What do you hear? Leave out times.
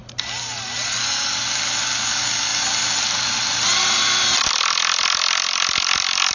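Milwaukee M12 cordless impact driver driving a lag screw into pressure-treated lumber.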